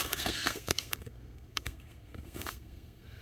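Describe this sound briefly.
Handling noise.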